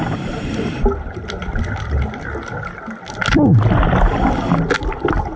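Scuba diver breathing through a regulator underwater: hissing inhalations and bubbling exhalations. About three and a half seconds in, a sharp knock as the speargun is fired into a halibut on the sand.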